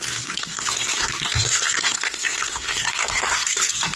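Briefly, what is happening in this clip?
Water splashing, sloshing and dripping in a metal basin as whole cabbage heads are rubbed and turned by hand to wash them, in a steady run of small quick splashes.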